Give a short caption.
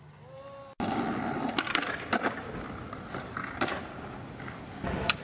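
Skateboard on concrete.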